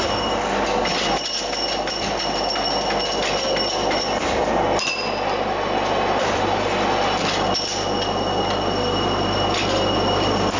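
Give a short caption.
Industrial tube-production machinery running loudly.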